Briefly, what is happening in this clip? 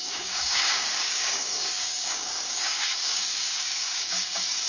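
Handheld CUT50DP plasma cutter torch arc hissing steadily as it cuts through metal.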